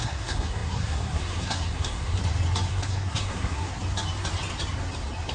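Charcoal crackling with scattered sharp ticks and pops under fish grilling in wire baskets, over a steady low engine rumble that swells briefly about halfway through.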